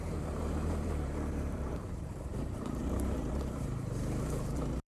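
Motorcycle engine running under way, with wind buffeting a helmet-mounted action camera's microphone; the sound cuts off suddenly about five seconds in.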